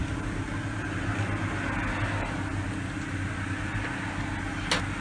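Steady low mechanical hum under a faint hiss, with two light clicks near the end.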